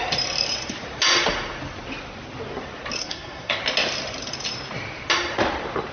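Scattered metal clinks and knocks from jacking up a pickup truck and loosening its wheel: a floor jack's handle being pumped and a lug wrench working on the lug nuts. The sharpest clank comes a little under one and a half seconds in.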